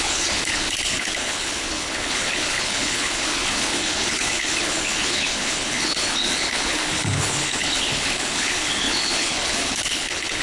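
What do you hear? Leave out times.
Plastic toy excavator parts and a toy screwdriver clicking and tapping now and then as they are handled and screwed together, over a steady background hiss.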